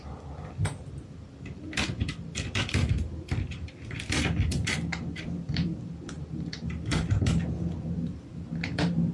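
Plastic keycaps being pried off a mechanical keyboard's Kailh Box Red switches with a wire keycap puller. The sound is sharp clicks and clacks in about four clusters as each cap pops free and is set down.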